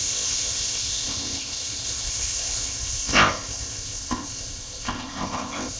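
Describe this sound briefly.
Margarine melting and sizzling in a nonstick frying pan: a steady high hiss, with a few light taps of a metal spatula against the pan.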